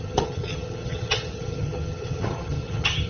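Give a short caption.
A person eating by hand.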